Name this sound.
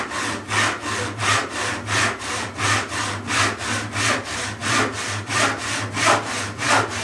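hand saw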